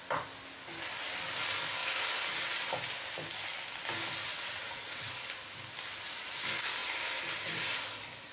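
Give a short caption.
Chicken, onion and aromatics frying in a stainless steel wok while a wooden spatula stirs and scrapes them.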